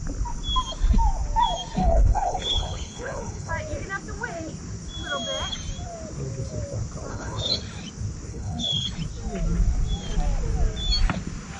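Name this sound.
dog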